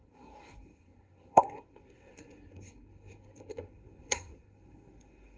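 A single plop, a quick upward-sliding 'bloop', about one and a half seconds in, followed by a sharp click a few seconds later, over faint rustling and scattered ticks.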